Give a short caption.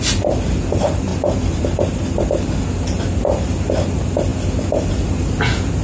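Dry-erase marker writing on a whiteboard.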